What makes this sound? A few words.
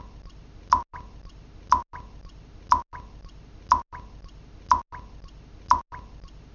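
water drop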